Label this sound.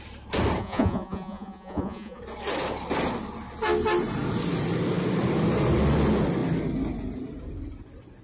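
garbage truck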